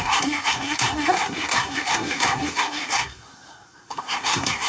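A metal wire whisk scraping and swishing round a coated metal saucepan, stirring milk thickened with cornstarch for a cream filling. The strokes come in a steady rhythm, stop briefly about three seconds in, then start again.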